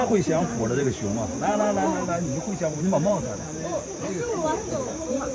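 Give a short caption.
A steady, high-pitched insect drone from the forest, with several people talking indistinctly over it.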